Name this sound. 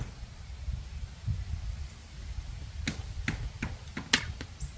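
hand tool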